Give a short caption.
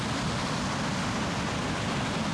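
Steady rushing noise of ocean surf breaking on the shore.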